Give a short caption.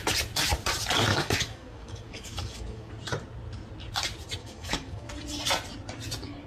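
A deck of tarot cards being shuffled and handled.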